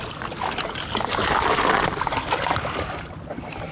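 Water splashing and sloshing as a hooked fish thrashes at the surface beside the bulkhead, with scattered clicks and knocks. The splashing is loudest about halfway through and dies down near the end.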